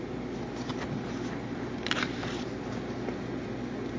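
A steady low background hum, with a brief rustle of paper from a booklet's pages being handled and turned about two seconds in.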